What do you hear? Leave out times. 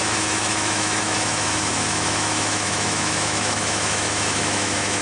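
Rotax 582UL two-stroke, twin-cylinder, liquid-cooled engine turning a propeller at a ground run-up during an ignition check.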